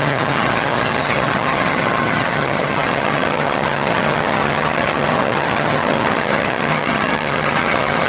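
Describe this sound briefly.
A freight train of tank cars rolling past, steel wheels running on the rails, with a steady loud rumble.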